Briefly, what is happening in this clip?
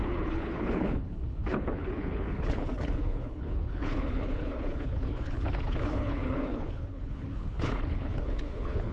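Wind rushing over the microphone and tyres rumbling on a dirt trail as an Evil Insurgent mountain bike descends at speed.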